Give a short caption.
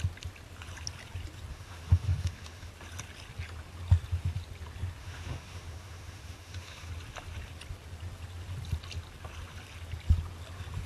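Kayak being paddled on open water: paddle splashes and water slapping against the hull close to the bow, with low thumps.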